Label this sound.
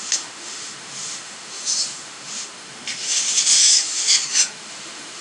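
rustling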